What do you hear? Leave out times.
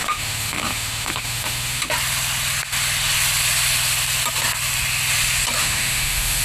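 Pork and pickled greens sizzling in a frying pan while a metal spatula stirs them, with frequent sharp clicks and scrapes of the spatula against the pan over a steady frying hiss.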